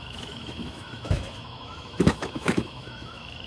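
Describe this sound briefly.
Vinyl LP jackets being flipped through in a plastic crate, with sharp knocks and slaps of the sleeves.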